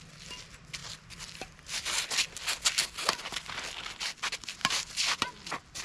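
Badminton rally on a dirt court: players' shoes scuffing and shuffling on the gritty ground, with sharp racket hits on the shuttlecock. The scraping and clicking get busy about one and a half seconds in.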